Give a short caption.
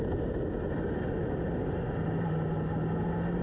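Steady wind noise on the camera microphone over a Yamaha MT-10 motorcycle's inline-four engine running at road speed.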